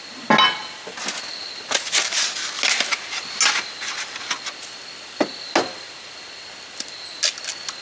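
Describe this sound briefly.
Scattered clicks, knocks and light rattles of camp-kitchen items being handled, as eggs and a plastic egg carton are fetched from the cooler and set down on the table. A faint steady high whine sits behind them.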